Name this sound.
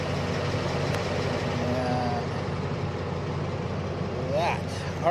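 vehicle engine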